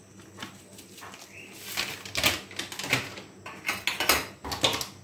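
Light, irregular clicks and taps from a plastic spice jar being shaken and handled over a glass mixing bowl of batter, about ten in a little over three seconds.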